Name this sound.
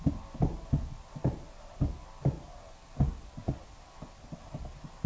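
transmission gears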